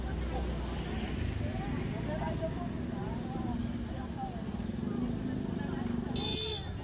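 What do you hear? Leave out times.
Busy market street: crowd voices chattering over the steady hum of passing cars and motorcycles.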